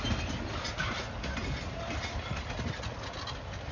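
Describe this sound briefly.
Double-stack intermodal freight cars rolling past.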